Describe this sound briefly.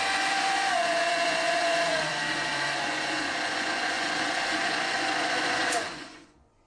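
Refurbished 1950 Kenwood Chef A700 food mixer's motor and planetary whisk head running.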